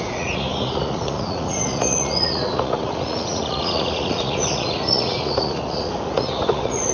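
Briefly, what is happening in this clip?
Garden birds chirping and singing throughout, over the low rumble of a battery-powered LGB Stainz model locomotive and its coaches running on garden track.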